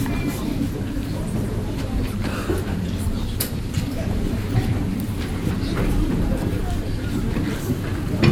first performance of the cologne based filmhaus choir conducted by guido preuss - recording 02
soundmap nrw - social ambiences and topographic field recordings
Nordrhein-Westfalen, Deutschland, European Union